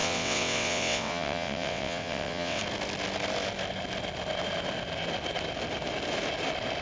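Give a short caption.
KTM Super Duke R's V-twin engine pulling along on the road, its pitch rising and falling several times as the throttle is opened and eased.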